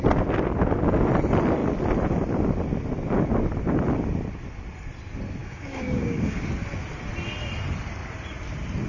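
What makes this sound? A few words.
wind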